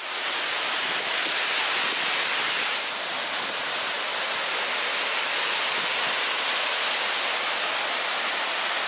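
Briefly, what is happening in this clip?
Nachi Falls, a tall waterfall, as a steady rush of falling water.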